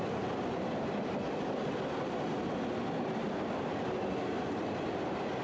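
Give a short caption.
Freight train of autorack cars rolling past at close range: a steady rumble and clatter of steel wheels on rail.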